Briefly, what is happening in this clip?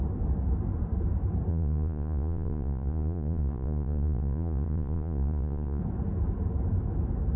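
Steady tyre and road noise with wind inside the cabin of a Tesla Model 3 Performance cruising at freeway speed, a low rumble with no engine sound.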